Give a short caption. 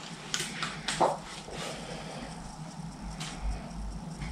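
Small bonsai scissors snipping the leaves off a lemon tree, leaving the petioles on, with light leaf rustling.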